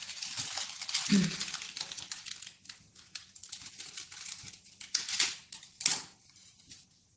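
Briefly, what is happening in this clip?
Plastic packaging crinkling and rustling in irregular spurts while being handled.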